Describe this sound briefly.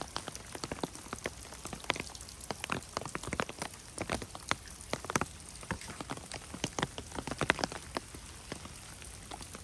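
Rain falling steadily, with many sharp drop hits pattering close by over a soft hiss.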